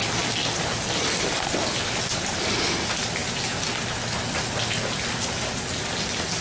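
Steady rainfall, an even hiss with scattered small ticks of drops landing.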